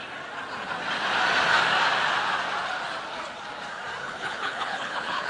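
Theatre audience laughing, swelling about a second in and then slowly dying away.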